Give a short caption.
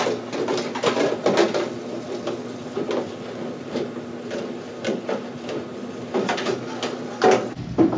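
A steel hotel pan being scrubbed and handled in a stainless steel sink.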